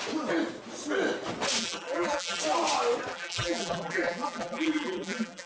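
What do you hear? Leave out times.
Sharp slaps and hits of a staged hand-to-hand fight.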